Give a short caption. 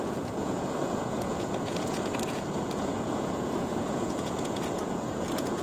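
Small screw-on gas canister stove burning at full flame, giving a steady hiss, with a few sharp clicks and ticks scattered through.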